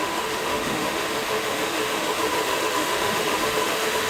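HO-scale DCC model locomotive's electric motor and gearing running as it is throttled up, a steady hum with faint steady whining tones. The locomotive's sound decoder is switched off, so only the mechanism is heard.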